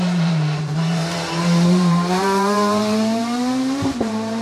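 Rally car engine pulling hard out of a slow corner, its note climbing steadily as it accelerates. A sharp crack comes about four seconds in.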